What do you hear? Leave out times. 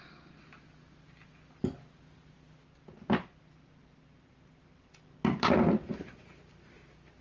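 Crafting supplies being handled and set down on a wooden work table: a few short, separate knocks.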